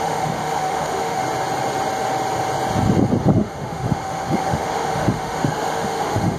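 A hot steel hammer head stirred in a bucket of quench oil during hardening, crackling and bubbling in short clusters from about three seconds in, over a steady fan-like whir with a constant hum tone.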